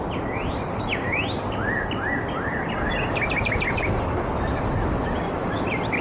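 Birds chirping over a steady background hiss: several rising whistled notes early, a quick run of short chirps in the middle, and a few more calls near the end.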